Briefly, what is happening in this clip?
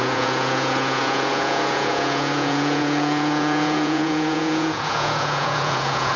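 Engines of several light-truck race trucks running hard together as the pack laps the oval.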